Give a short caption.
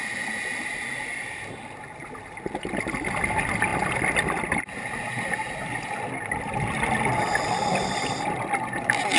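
Underwater bubbling and gurgling from a scuba diver's exhaled breath through the regulator, muffled by the camera's waterproof housing.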